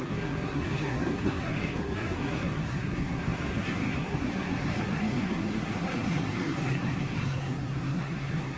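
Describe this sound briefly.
Diesel-hauled passenger train running, heard from inside the coach.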